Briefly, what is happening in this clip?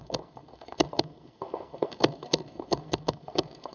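Paintball markers firing in rapid strings of shots that stop and start again.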